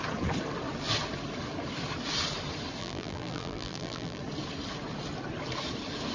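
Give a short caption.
Steady rush of flowing river water.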